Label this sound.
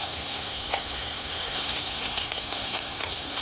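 camping stove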